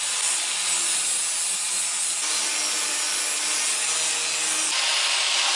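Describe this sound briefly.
Angle grinder grinding the steel of a rusty billhook blade for rust removal.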